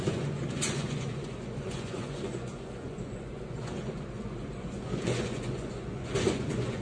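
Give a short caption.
Inside a moving MAZ-203 city bus: the engine runs with a steady low drone, and the body gives off scattered knocks and rattles.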